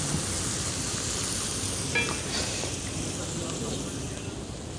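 Diced peppers and onions sizzling in oil in a pot as they are sautéed, stirred with a wooden spoon. The steady hiss slowly gets quieter, with one short clink about two seconds in.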